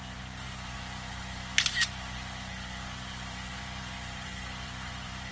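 Steady low mechanical hum, with a brief double click about one and a half seconds in.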